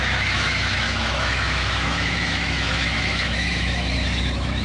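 Lamborghini Aventador's V12 engine running at low revs as the car crawls past: a loud, steady rumble.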